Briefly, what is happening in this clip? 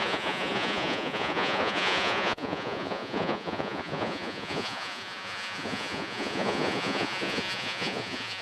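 Heavy wind buffeting on the microphone over a Nissan Patrol 4x4's engine as it drives along a muddy track.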